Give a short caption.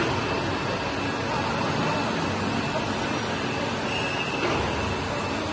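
Hydraulic power unit of a 3.5-ton offshore A-frame running steadily under test as its hydraulic cylinders slowly move the boom: a loud, even rush of machine noise with a faint high whine.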